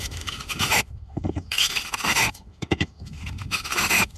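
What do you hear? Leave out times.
Flat roof tiles scraping against each other as they are slid and lifted by hand.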